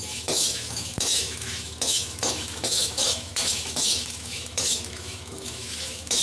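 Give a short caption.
Steel spatula stirring and scraping whole spices (coriander seeds, fennel, dried red chillies) around a dry kadhai.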